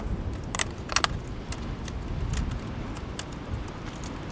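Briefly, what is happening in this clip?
Fishing lures being unpacked from plastic blister packs, with sharp plastic clicks and the light rattle of lures and hooks.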